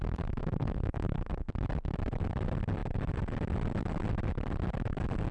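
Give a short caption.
Steady, loud rushing noise of air and propeller on an RC model airplane's onboard microphone, with light crackles and a thin high whine throughout.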